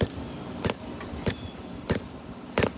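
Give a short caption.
Hammer hitting the plastic case of a PNY Turbo Attache USB flash drive lying on concrete.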